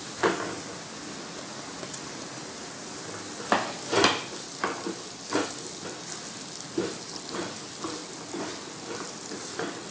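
Cubed raw mango frying and sizzling in hot oil with fried onion and spice masala, stirred in with a spatula that knocks and scrapes against the pan several times, loudest about three and a half to four and a half seconds in.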